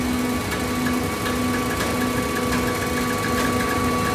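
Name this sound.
baler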